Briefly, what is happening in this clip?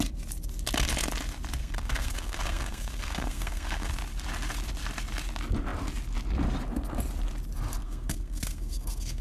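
Hands crushing and crumbling gym chalk: a dense run of soft crunches and crackles as the powder and lumps are squeezed and rubbed, with a few louder crunches.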